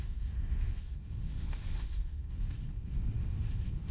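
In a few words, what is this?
wind noise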